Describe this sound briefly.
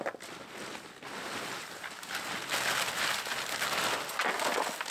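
Irregular crunching and rustling as gear is handled and packed onto a dog sled standing in snow.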